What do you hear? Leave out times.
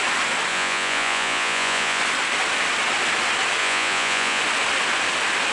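Steady rain falling: an even hiss that doesn't change.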